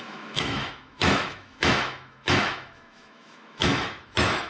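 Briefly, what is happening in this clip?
Hammer blows on a seized part of an old, rusted arbor press, each with a short ringing tail.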